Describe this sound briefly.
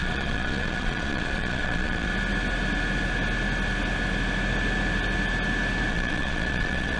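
Eurocopter EC120 Colibri helicopter in cruise, heard from inside the cabin: its turbine engine and rotors make a steady drone with a high, even whine on top.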